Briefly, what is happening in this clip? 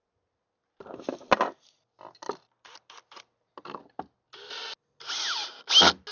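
Cordless drill run in short trigger bursts into a wooden fence board, its motor pitch rising and falling with each pull.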